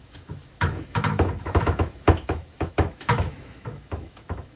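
Irregular plastic clicks and knocks from a hand-held PEX pipe cutter being handled and fitted onto PEX-A tubing, starting about a second in and dying away near the end.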